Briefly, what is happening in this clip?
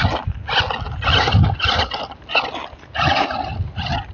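Electric motor and gearbox of a toy RC off-road crawler whirring in short, uneven stop-start bursts as it drives over dry, cracked dirt.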